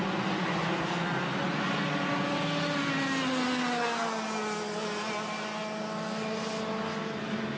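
Two-stroke racing kart engine running in the distance. Its note drops smoothly in pitch between about two and a half and four and a half seconds in, then holds steady.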